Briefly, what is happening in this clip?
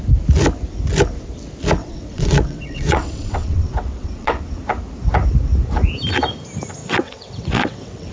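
Kitchen knife chopping fresh stinging nettle leaves and stems on a wooden cutting board.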